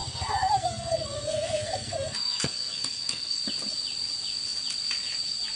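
Outdoor rural ambience: short high chirping calls repeat about three times a second throughout, and a steady high-pitched drone joins them about two seconds in. Before that, a wavering hum-like vocal sound rises and falls.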